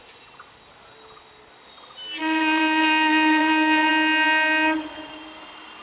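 Indian Railways EMU local train's horn sounding one long, steady blast of about two and a half seconds, starting about two seconds in. Fainter running noise of the approaching train follows it.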